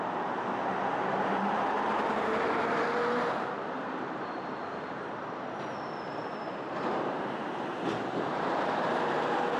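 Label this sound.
car engine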